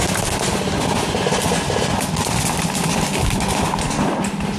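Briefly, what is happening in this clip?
Footsteps crunching through dry leaf litter and twigs, with leafy undergrowth brushing and rustling, in an uneven run of short crackles.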